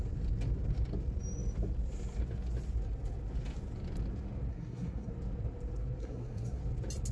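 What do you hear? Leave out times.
A Mitsubishi vehicle's engine and tyres, a steady low rumble heard from inside the cab while driving.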